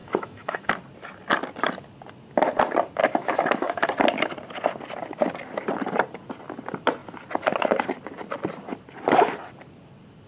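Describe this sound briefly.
A cardboard box and its cardboard packaging inserts being handled.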